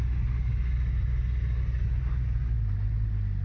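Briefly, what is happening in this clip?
Polaris buggy's engine running steadily under way, heard loud from on board.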